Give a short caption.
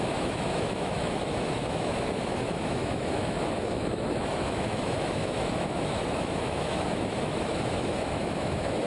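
Steady rushing noise of a Multiplex EasyStar II electric RC plane in flight, picked up by the GoPro on board: air rushing past and the propeller running.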